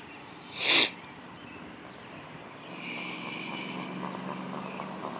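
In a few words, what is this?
vehicle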